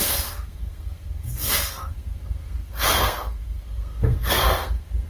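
A weightlifter breathing hard through bench-press reps: four loud, hissing breaths about a second and a half apart, one with each rep, over a steady low hum.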